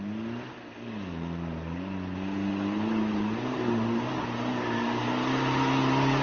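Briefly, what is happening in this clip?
SUV engine working under load off road, its pitch rising and dipping as the throttle is worked.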